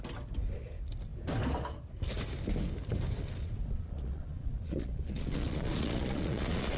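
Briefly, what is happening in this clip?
Rubbish being rummaged through by hand close to the microphone: plastic rubbish bags and paper rustling and crinkling, with irregular clatters and knocks of objects against a metal skip bin.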